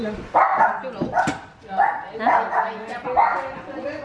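A dog barking: about four short, loud barks spread over a few seconds.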